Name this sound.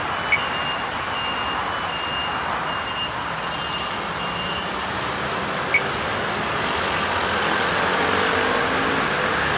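crossing signal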